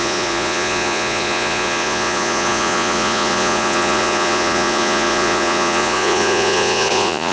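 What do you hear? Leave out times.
TEANDE 1800 W electric pressure washer's motor and pump running with a steady hum and the hiss of the spray while it siphons soap through the black soap tip; it sounds almost like it is cavitating, as if still trying to build pressure.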